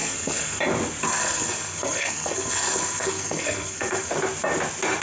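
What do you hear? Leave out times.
A metal spatula scraping and clinking against a small iron pan as hot tempering is tipped out of it into a pot of dal.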